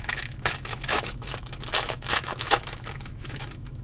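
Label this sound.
card pack wrapper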